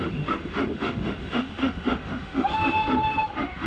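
Steam locomotive No. 85, a GNR(I) V class three-cylinder compound 4-4-0, working through with a steady exhaust beat of about four chuffs a second. About two and a half seconds in, its steam whistle gives one short steady note lasting just under a second.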